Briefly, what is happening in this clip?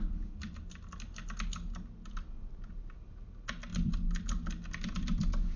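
Typing on a computer keyboard.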